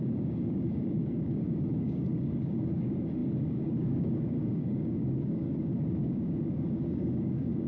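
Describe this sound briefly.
Cabin noise of a Boeing 737-800 climbing after take-off, heard from a window seat over the wing: a steady, even low rumble of its CFM56 turbofans and the rushing air.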